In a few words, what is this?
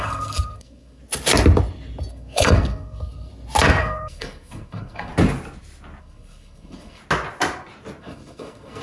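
tap water, knife chopping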